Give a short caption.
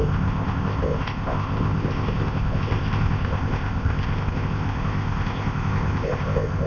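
Small walk-behind tiller's petrol engine running steadily under load as its tines churn the garden soil. Short pitched calls come in quick groups of three or four over the engine.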